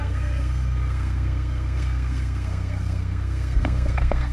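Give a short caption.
Sportfishing boat's inboard engines running with a steady low drone.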